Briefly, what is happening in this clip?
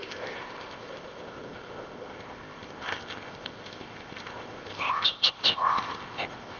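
A duck or goose-type waterfowl calling.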